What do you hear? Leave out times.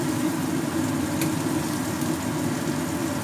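Chopped ingredients frying in hot oil in a wok and being stirred with a metal spatula.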